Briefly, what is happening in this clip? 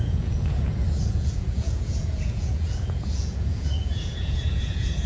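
Tropical forest ambience over a steady low rumble.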